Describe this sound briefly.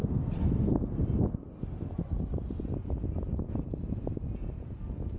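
Wind buffeting a helmet-mounted camera's microphone while cycling, over city traffic noise.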